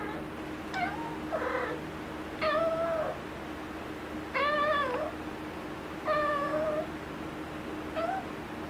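Long-haired kitten meowing repeatedly, about seven meows in a row, some short and chirp-like, others longer, with a faint steady hum underneath.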